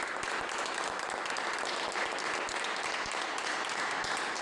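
Small seated audience applauding: a dense patter of many hands clapping that begins to die down near the end.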